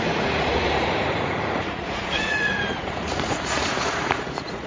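Cat meowing twice, short high calls that fall slightly in pitch, about two seconds in and again at the very end, with a sharp click just before the second call, over a steady background hiss.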